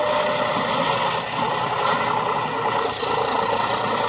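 John Deere tractor's diesel engine running steadily as it pulls a loaded trolley slowly through cut maize stubble.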